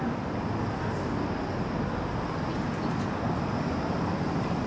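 Articulated low-floor tram rolling closer along street track, a steady rumble of wheels and drive.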